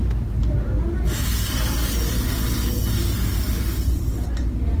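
Can of compressed air duster spraying in one continuous hiss lasting about three seconds, starting about a second in.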